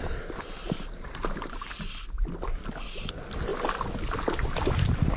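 Small hooked rainbow trout splashing at the water's surface as it is played in on a fly line.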